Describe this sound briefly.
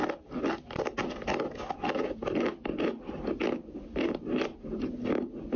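Close-miked crunching of dry chalk being chewed: a dense, unbroken run of gritty crackles and crunches.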